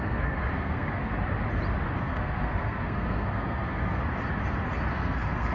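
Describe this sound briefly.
Steady distant city traffic din, an even rumble and hiss with no single vehicle standing out. A few faint, short high chirps come and go above it.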